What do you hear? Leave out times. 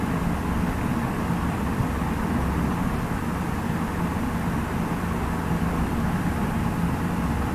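Steady background hum and hiss of room noise, even throughout, with a low hum and a faint steady tone and no distinct events.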